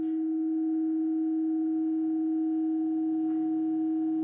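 Microphonic ringing from an IV-3A seven-segment VFD wired as a triode in a vacuum-tube power amplifier: a loud, steady tone with overtones that holds on a very long time, easing off only slightly near the end.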